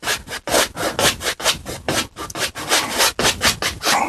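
Paintbrush scrubbing oil paint onto canvas in quick back-and-forth strokes: a faint, rhythmic rubbing of about four to five strokes a second.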